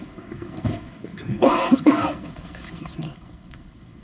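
A person's voice in a meeting room: two quick, close vocal bursts about halfway through, among faint scattered room sounds.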